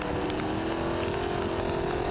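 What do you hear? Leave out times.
A dirt-track stock car's engine at racing speed, heard from on board.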